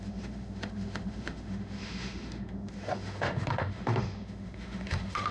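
Scattered clicks, knocks and plastic rattles as the clutch cover of a Husqvarna 395XP chainsaw is worked loose and pulled off the saw by gloved hands, over a steady low hum in the shop.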